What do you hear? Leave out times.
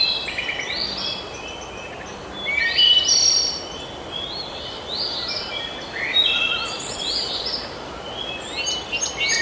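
Several songbirds chirping and singing in short, overlapping phrases, over a faint steady hiss.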